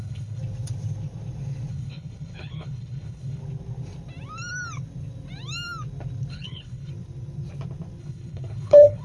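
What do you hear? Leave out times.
Young kittens mewing: a few faint short mews.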